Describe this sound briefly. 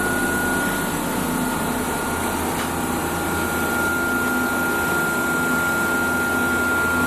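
Hiroshima Electric Railway 800-series tram heard from on board while running: a loud, steady rumble and hum of the car on its rails, with a thin high tone that comes and goes.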